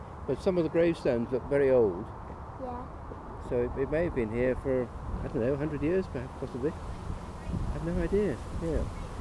Efford Walk Two: About Effod cemetery - About Effod cemetery
UK, 24 September 2010, ~17:00